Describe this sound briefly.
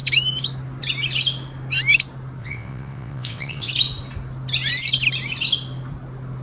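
European goldfinches twittering.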